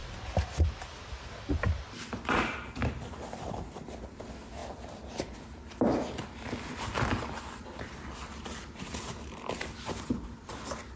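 Hands handling car gear-lever parts: plastic trim knocking and clicking, with soft rustling of a leather gear boot. A few sharp knocks stand out, the loudest right at the start.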